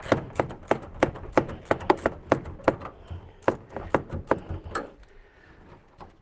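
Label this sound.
ratchet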